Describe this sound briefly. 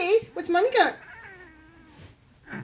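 Domestic cat yowling.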